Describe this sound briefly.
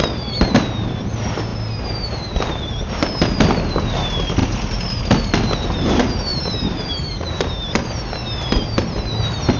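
Aerial fireworks display: a fast, uneven run of bangs and crackles from bursting shells, with repeated short whistles that fall in pitch.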